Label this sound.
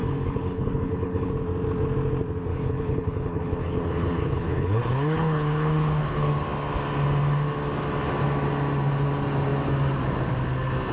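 snowmobile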